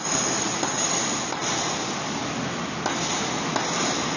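Hammer blows on aluminium partition framing, six strikes mostly about 0.7 s apart with a short pause in the middle, each leaving a high metallic ring.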